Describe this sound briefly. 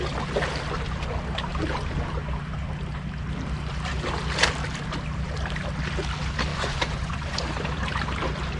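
Small waves lapping and splashing irregularly against jetty rocks over a steady low rumble of wind on the microphone.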